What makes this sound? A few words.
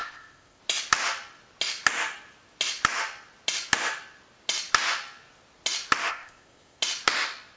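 airsoft pistol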